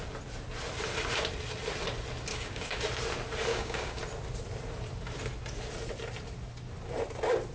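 Zipper on a round Promaster ReflectaDisc carrying case being drawn around the rim to close it, in a series of short rasps with two louder ones near the end.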